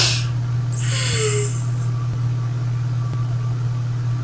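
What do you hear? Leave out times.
A young woman crying.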